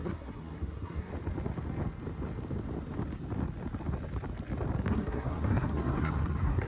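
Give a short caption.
Wind and road noise from riding in a moving vehicle, a rumbling rush that swells and falls.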